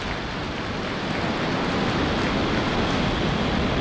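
Falcon 9 first stage's nine Merlin engines firing just after liftoff: a steady rushing noise that swells slightly over the first second and then holds.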